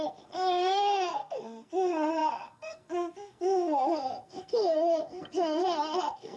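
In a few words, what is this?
baby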